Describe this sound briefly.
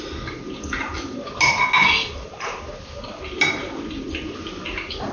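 Metal spoons scraping and clinking against small earthenware cooking pots as food is scooped out. There are several short separate strokes.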